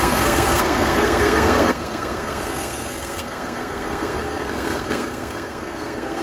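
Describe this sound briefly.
Drill press starting up and running as a 9/64-inch bit bores holes through a router-table insert plate.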